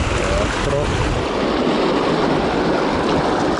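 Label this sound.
stream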